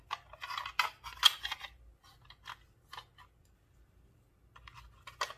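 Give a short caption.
Clear slime being mixed with makeup and glitter, giving sticky crackles, clicks and pops.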